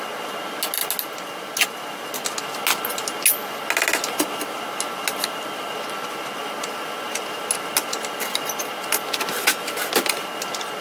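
Serving utensils clinking against cookware and a dish as food is scooped and plated: scattered sharp clicks and clinks, with a brief ringing metallic rattle about three and a half seconds in.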